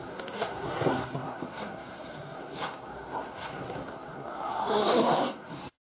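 Mukbang eating sounds: a metal spoon scraping and clicking against a ceramic bowl of soft omelette in thick sauce, with mouth noises of eating, and one louder breathy noise about five seconds in. The sound drops out for a moment near the end.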